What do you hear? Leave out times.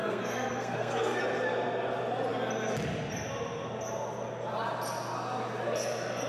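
Echoing gym sound of a basketball game: players' voices and shouts ringing in a large hall, with a basketball bouncing on the hardwood floor, over a steady low hum.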